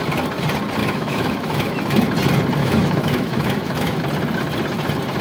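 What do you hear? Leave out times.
Sonalika tractor's diesel engine running steadily as the tractor drives, heard from the driver's seat.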